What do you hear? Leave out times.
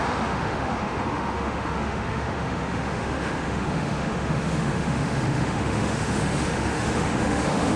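City street traffic: vehicles passing and running on a road, a steady wash of noise.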